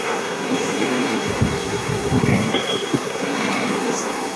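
A steady low buzzing hum, with a few low thumps about two seconds in and two faint short high chirps about three and four seconds in.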